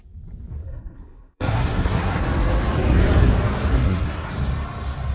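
Loud rushing noise of the electric BRO all-terrain vehicle driving across deep snow, heard from outside, with no engine note. It starts abruptly about one and a half seconds in, after a quiet stretch, and is loudest around the middle.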